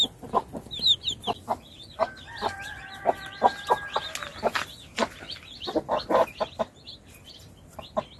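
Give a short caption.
Newly hatched chicks peeping rapidly and almost without pause, with an adult hen clucking among them.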